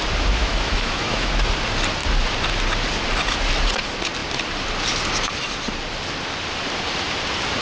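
A knife carving the bowl of a wooden spoon: faint scraping and small snaps of wood, with two sharp clicks about three and a half and five and a half seconds in, over a steady hiss.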